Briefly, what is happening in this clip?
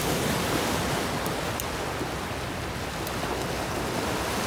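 Sea surf washing over a rocky shore in slow rising and falling swells, with a few faint sharp clicks.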